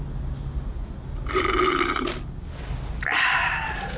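A soft drink sucked up through a straw from a paper cup: a slurp about one and a half seconds in, lasting under a second. Near the end comes a louder, breathy sound.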